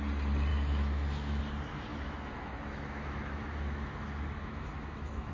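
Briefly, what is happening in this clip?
Steady city traffic noise.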